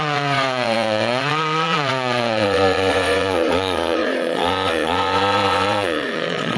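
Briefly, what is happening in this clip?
Two-stroke petrol chainsaw cutting into the base of a mango tree trunk.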